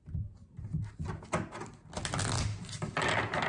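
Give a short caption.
A deck of oracle cards being shuffled and handled: a run of quick clicks and riffles.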